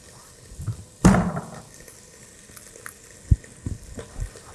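Kitchen handling noises as garlic cloves are crushed with a knife and put into a pan of hot olive oil: one sharp knock a little under one and a half seconds in, with a few lighter taps and clicks around it.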